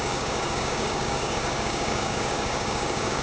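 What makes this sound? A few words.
air compressor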